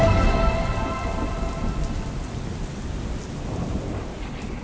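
Rain falling steadily with a low rumble of thunder, fading away near the end.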